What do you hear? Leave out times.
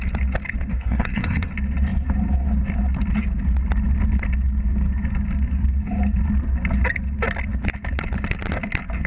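Mountain bike on a dirt trail heard through a bike-mounted action camera: a steady low rumble of tyres and wind buffeting the camera, broken by scattered sharp clicks and rattles from the bike and the trail.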